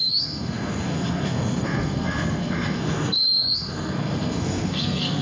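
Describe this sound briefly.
Oriental magpie-robin calling.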